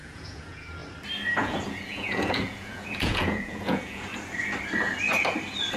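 A cubicle door's metal latch and lever handle being worked: several sharp clicks and clunks, the loudest about three seconds in. Piped-in birdsong chirps steadily underneath.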